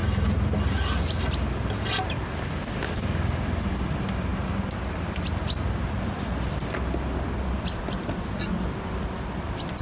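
Small songbirds calling: short, high chirps, mostly in quick pairs, recurring every few seconds, over a low steady rumble.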